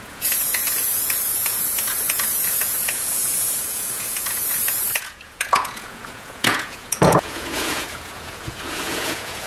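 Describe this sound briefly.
Aerosol can of chain wax spraying onto a steel axe head.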